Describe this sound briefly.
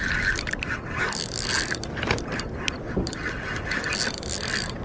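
Fishing reel being cranked to take in line, its gears whirring and clicking in several spells with short pauses between.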